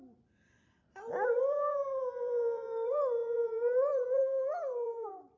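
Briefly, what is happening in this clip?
English Springer Spaniel howling, its 'singing': four long drawn-out howls with short pauses between them.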